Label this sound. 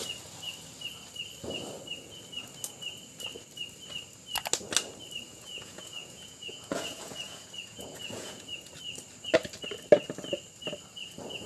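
fanning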